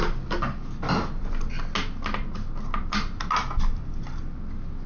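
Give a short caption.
Hands unpacking a hockey card box: irregular clicks, taps and light rustles of cardboard packaging and hard plastic card holders being handled and set down.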